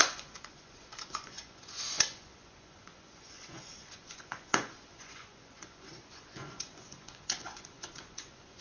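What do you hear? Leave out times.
Stiff metallised paper being folded and creased by hand on a tabletop: irregular crisp clicks, taps and crinkles, with a few sharper snaps standing out.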